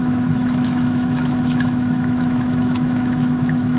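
Steady electric motor hum from a running kitchen appliance, with a wire whisk stirring gravy in a metal saucepan and clicking faintly against the pan a few times.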